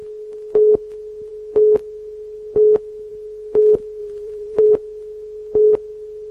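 Video countdown leader tone: a steady mid-pitched tone with a louder beep of the same pitch once a second, eight beeps in all, each clicking on and off. The tone cuts off suddenly near the end.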